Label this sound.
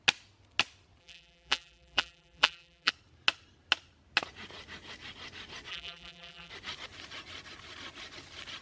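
chopping wood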